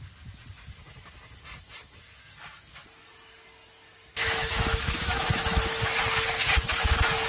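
A vacuum cleaner running, coming in abruptly about four and a half seconds in with a loud rush of air and a steady whine, as its nozzle works over car carpet. Before it there are only faint low rumbles and light ticks.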